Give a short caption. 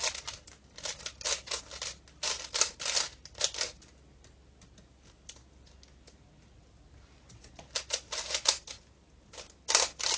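A 3x3 speedcube being turned very fast by hand: dense runs of rapid plastic clicks and clacks as the layers snap round, broken by short pauses.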